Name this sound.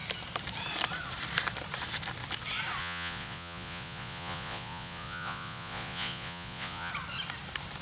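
parrot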